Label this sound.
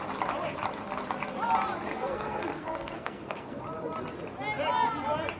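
shouting voices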